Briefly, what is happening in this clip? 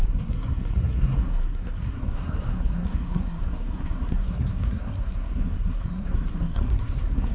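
Steady low rumble of city vehicle traffic.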